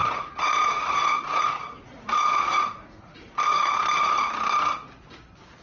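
Balloon lightsaber built from three 260Q latex modelling balloons, its long balloon blade acting as a reed: each swing sets off a steady reedy tone at one pitch, heard as about four separate bursts with short pauses between.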